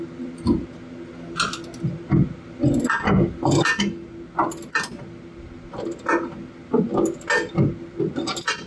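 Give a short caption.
Irregular metallic clicks and clinks from a wrench running a nut up onto the upper mounting stud of an air spring, snugging it down, over a faint steady hum.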